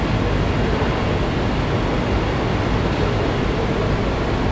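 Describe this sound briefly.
Steady background room noise with no speech: an even hiss over a constant low rumble, unchanging throughout.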